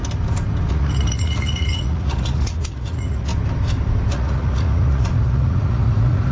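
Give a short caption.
A vehicle engine, most likely the tow truck's, runs steadily at idle while a tow-truck wheel-lift strap is ratcheted tight around a tire.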